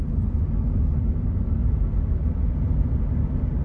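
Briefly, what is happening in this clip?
Car driving, heard from inside the cabin: a steady low rumble of tyre and engine noise.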